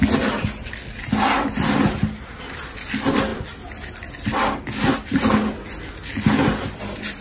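Bird seed rustling and pouring in a plastic basin as gloved hands scoop it up and let it fall, mixing the oil-coated seed, in irregular rushes every half second to a second.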